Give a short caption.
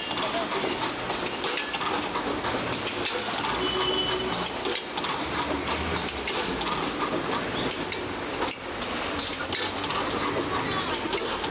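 Packing line running: the metal hoppers of a Newtec 3009XL weigher clatter open and shut and product drops down the chute into bags, giving steady clinking and knocking over a continuous machine hum.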